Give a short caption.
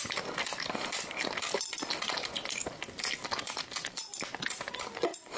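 Close-miked wet eating of a whole braised fish in sauce: chewing, lip smacks and small clicks.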